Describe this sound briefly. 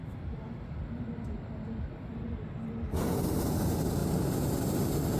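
Hot air balloon's propane burner firing.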